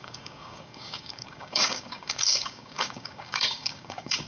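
Close-miked eating sounds as in ASMR: people chewing mouthfuls of pasta, with irregular wet mouth clicks and smacks, loudest around two seconds in.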